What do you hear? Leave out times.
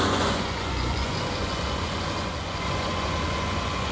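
The CAT 3126 diesel engine of a Freightliner FL70 bucket truck idling steadily.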